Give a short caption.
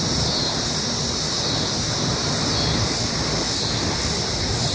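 Steady outdoor wind noise with a low rumble and a constant high hiss, as a thunderstorm builds. No distinct thunderclap stands out.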